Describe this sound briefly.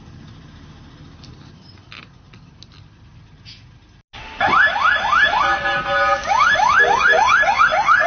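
Low street and traffic rumble.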